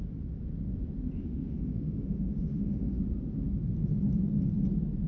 Riding with the tram. Every morning the same routine: the well known slight permutation of known faces, places, sounds: always the same and yet slightly different in arrangement and actual occurance (if that's a word). I walk the same way, take a variation of seats in the front of the tram, where every morning more or less the same faces sit: students, kids, office worker, craftsmen, tired, reading, copying homework. The sounds are familiar and yet always slightly different, unique in the moment.
Cologne, Germany, 1 March 2012